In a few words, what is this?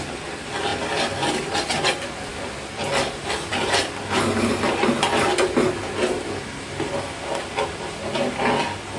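spoon stirring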